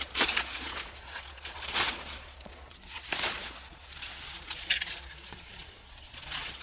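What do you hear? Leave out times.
Dry, flattened silage corn stalks and leaves crackling and rustling in irregular bursts as they are grabbed, bent and pulled by hand.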